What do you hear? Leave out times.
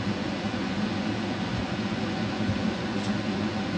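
Steady whirring hum of an electric fan or appliance motor, running evenly with a constant low drone.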